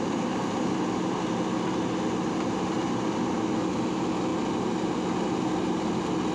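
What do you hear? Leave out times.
JCB 3DX backhoe loader's diesel engine running steadily while the backhoe arm digs and lifts soil, with a constant low drone.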